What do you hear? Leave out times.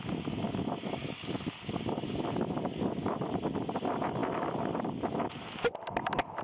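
Heavy rain pelting a Kodak Pixpro AZ252 camera and its built-in microphone, a loud, muffled, crackling rush from water on and in the mic.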